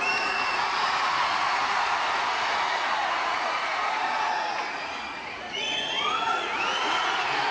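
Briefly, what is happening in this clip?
Large hall full of students cheering and shouting, with high whoops rising and falling over the din.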